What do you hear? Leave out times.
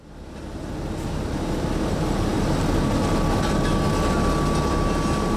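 Vögele asphalt paver running while it lays asphalt.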